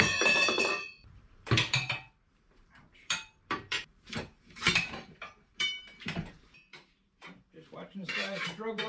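Metal clanking and ringing from a manual tire changer and its steel bar as a tractor-tread tire is forced onto a lawn mower rim: a loud ringing clang just after the start, then a string of sharper clanks and knocks. A man's voice comes in near the end.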